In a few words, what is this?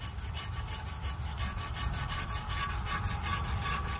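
rasping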